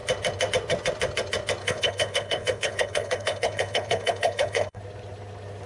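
A small metal lathe turning an out-of-balance aluminium casting, with a rhythmic clatter about seven times a second, once per turn of the lopsided part, over a steady motor hum. The clatter stops abruptly near the end, leaving a quieter, steady running hum.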